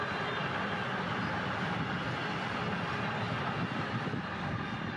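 Railway train running by: a steady rolling rush of wheels on rails.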